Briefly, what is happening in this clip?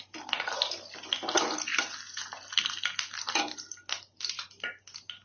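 Eggs frying in oil in a nonstick pan.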